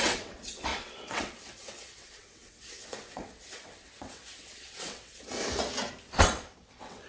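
Disposable gloves being pulled on and adjusted: soft, intermittent rustling and small snaps of thin glove material, with one sharper click about six seconds in.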